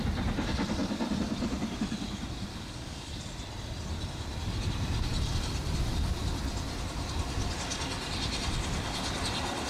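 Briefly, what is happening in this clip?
Steam locomotive approaching with a train.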